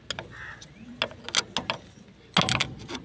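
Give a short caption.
Steel bar knocking against the tapered roller bearing on a John Deere tractor's front wheel spindle to drive the bearing off: clusters of sharp metallic knocks and clinks, a few strokes at a time, with pauses between.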